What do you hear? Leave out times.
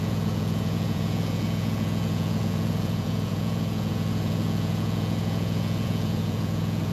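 Simplicity Broadmoor garden tractor's engine running at a steady speed as the tractor drives along, an even drone that does not change in pitch.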